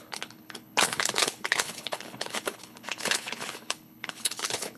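Shiny foil blind bag crinkling in the hands as it is torn open and worked, a dense run of irregular crackles.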